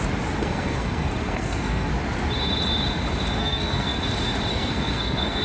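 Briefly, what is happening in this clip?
Steady city background noise: an even, low rumble of distant traffic.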